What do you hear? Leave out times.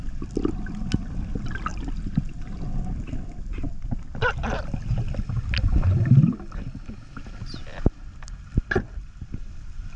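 Underwater sound through a camera's housing during a freedive: a steady low rush of water with gurgling and many short crackles and knocks scattered through it.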